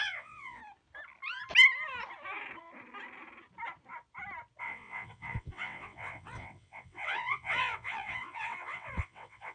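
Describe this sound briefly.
A litter of young puppies whining, squeaking and yelping: many short, high-pitched cries in quick succession, the cries of hungry puppies.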